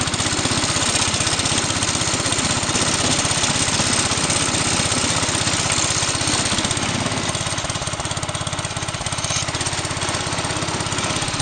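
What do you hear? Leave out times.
Cub Cadet 100 garden tractor's 10 hp Kohler single-cylinder engine running steadily while the tractor plows snow.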